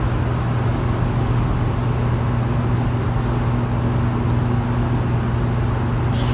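Steady low hum under an even rushing background noise, with no speech.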